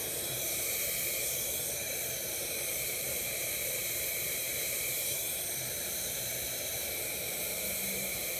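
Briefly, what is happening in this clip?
Hat steamer blowing a steady jet of steam into a felt hat to soften it for reblocking.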